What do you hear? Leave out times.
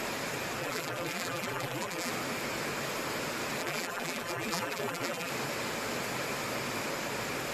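Heavy rain falling steadily, a dense even hiss.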